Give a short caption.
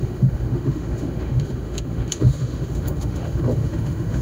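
Car driving on a rough dirt mountain track, heard from inside the cabin: a low steady rumble of engine and tyres, broken by irregular knocks and rattles as it goes over the bumps.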